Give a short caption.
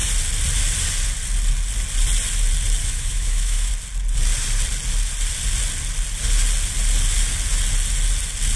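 Strong gusty wind buffeting a GoPro's microphone: a heavy low rumble under a bright, crackly hiss, easing briefly a few times before gusting up again.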